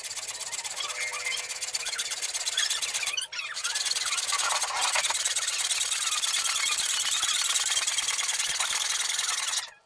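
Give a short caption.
Hacksaw cutting through a metal tube in steady back-and-forth strokes, a rasping, squealing scrape.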